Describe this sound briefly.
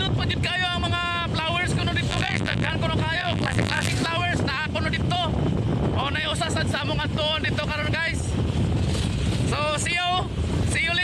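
Wind buffeting the microphone on a moving motorcycle, a steady low rush, with a person's voice coming and going over it.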